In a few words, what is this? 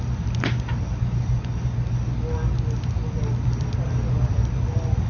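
embers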